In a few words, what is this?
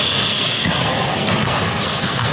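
shoe squeak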